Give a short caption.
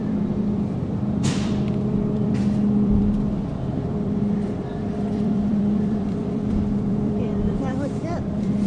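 Steady low hum of a refrigerated supermarket meat display case, with a few sharp clicks from plastic-wrapped trays of ground meat being handled.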